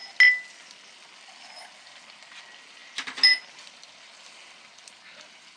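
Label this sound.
ceramic jug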